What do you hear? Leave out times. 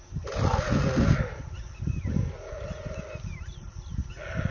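Animals growling and grunting as they fight.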